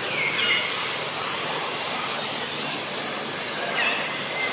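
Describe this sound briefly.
Outdoor tree-canopy ambience.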